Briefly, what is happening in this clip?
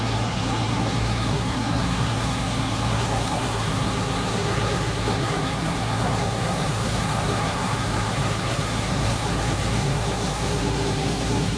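A FIAT 640 tractor's diesel engine runs steadily at constant speed, driving a wheat thresher through its shaft. The thresher adds a steady whirring rush of machinery and straw.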